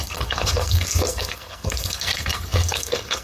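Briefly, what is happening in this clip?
Close-miked eating sounds: a person chewing a mouthful of spicy webfoot octopus rice, with a wooden spoon and chopsticks scraping and clinking in a plastic takeout bowl.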